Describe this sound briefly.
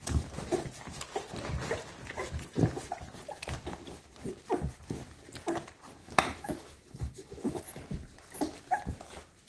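A litter of American Staffordshire Terrier puppies suckling and jostling at their mother's teats: many short, irregular suckling clicks mixed with small squeaks and whimpers.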